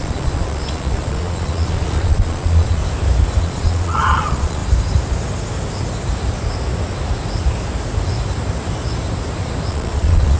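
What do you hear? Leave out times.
Reeves's muntjac barking.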